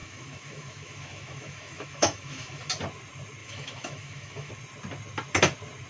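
Gas stove burner running under a pot of soup: a low steady hum, broken by four sharp clicks, the loudest about two seconds in and again near the end.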